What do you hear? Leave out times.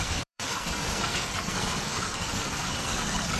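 Hailstorm downpour of ice and rain: a dense, steady hiss of hail and water.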